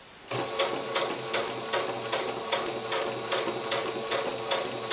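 Singer electric sewing machine starting up about half a second in and running steadily, stitching fabric: a motor hum with a regular clicking of the needle mechanism, about two to three clicks a second.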